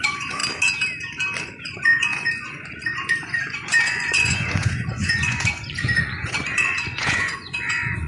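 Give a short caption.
Small bells on grazing cattle clinking irregularly in short, high notes.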